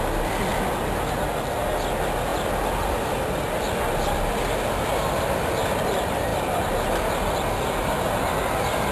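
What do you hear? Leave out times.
Steady, even rumble of wind buffeting the microphone outdoors, with no distinct events standing out.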